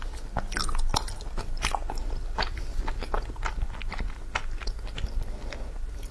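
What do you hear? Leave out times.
Frozen matcha ice being bitten and chewed, a continuous run of crunches and sharp cracks.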